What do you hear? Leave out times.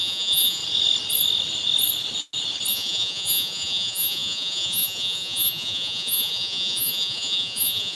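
Night insects chirping steadily.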